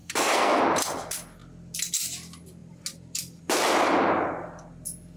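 Two shots from a Sig Sauer P227 .45 ACP pistol fired slowly in double action, about three and a half seconds apart, each ringing on in the reverberation of an indoor range, with lighter clicks between them.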